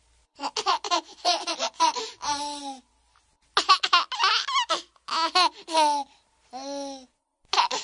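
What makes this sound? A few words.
baby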